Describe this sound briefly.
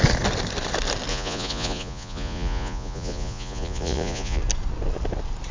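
Dry birch wood chips rustling and crinkling as they are handled and dropped into small stainless-steel twig stoves, with scattered light ticks and taps.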